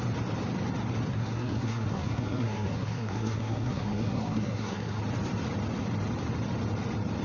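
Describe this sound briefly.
Interior of a PAZ 4234-04 bus under way: its YaMZ-53423 four-cylinder turbodiesel running steadily, with road and tyre noise.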